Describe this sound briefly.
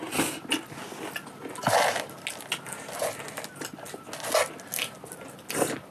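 Close-up chewing and crunching of jhaalmuri, a crunchy puffed-rice snack, with irregular small crackles and clicks.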